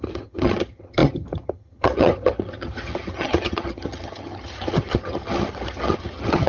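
Cardboard box being opened by hand: the end flap is pulled and torn open with sharp snaps and scrapes. Then packing is handled, with plastic wrap crinkling as the contents come out.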